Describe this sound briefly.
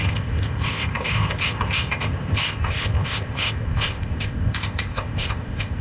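Hand ratchet clicking in quick runs as the valve cover bolts on a small OHV engine are snugged down.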